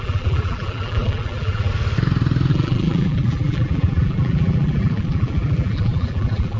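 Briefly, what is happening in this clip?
Bajaj Dominar 400's single-cylinder engine running steadily under way.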